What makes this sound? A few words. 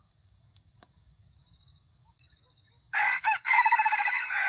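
rooster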